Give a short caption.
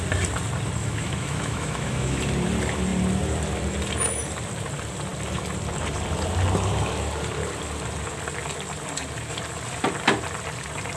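Chicken adobo with potatoes simmering and bubbling in a wide pan, with scattered sharp clicks of a utensil against the pan as it is stirred.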